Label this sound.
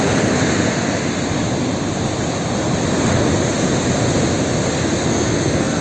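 ocean surf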